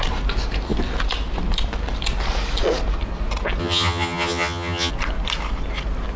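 Close-miked clicks, cracks and scraping as a cooked brown crab's shell is picked apart and scraped out with a small knife, mixed with chewing, with one louder knock near the end.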